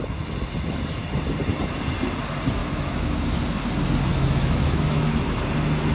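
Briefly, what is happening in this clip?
Renfe Class 599 diesel multiple unit rolling slowly into the platform past the camera. Its diesel engines run with a steady low drone that steps up in pitch a few times.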